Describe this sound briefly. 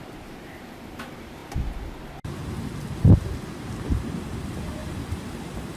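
Storm rain and wind as a steady hiss.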